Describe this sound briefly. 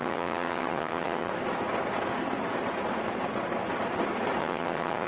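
Steady rush of airflow over the microphone of a hang glider in flight, an even roaring wind noise with no engine in it.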